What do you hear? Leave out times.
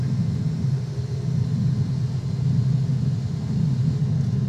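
Airliner cabin noise: a steady low engine drone and rush heard from inside the passenger cabin after take-off.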